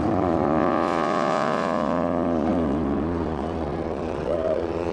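Propeller biplane's radial engine flying past low, loudest about one and a half seconds in. Its pitch then drops steadily as it passes and draws away.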